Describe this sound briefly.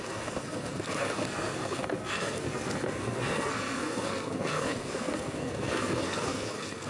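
A person army-crawling over stone paving: clothing and body dragging and scraping across the stones, with irregular scuffs and taps as the rubber-soled shoes push off.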